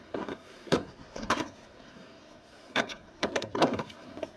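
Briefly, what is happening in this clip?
Hand-tool work on a gas water heater's burner access panel.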